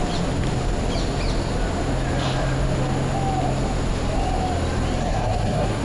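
Birds calling: a run of short, curved whistled calls mixed with brief high chirps, over a steady low hum.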